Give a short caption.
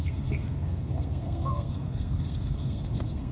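Outdoor wildlife ambience: a steady high trill that pulses in places.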